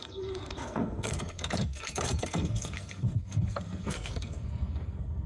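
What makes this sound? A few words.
keys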